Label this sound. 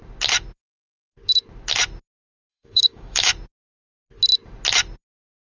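camera shutter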